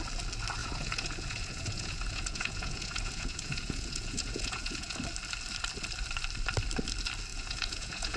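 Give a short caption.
Ambient sea noise recorded underwater.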